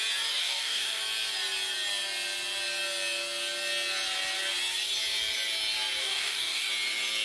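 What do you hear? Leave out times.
Handheld electric angle grinder grinding sheet metal.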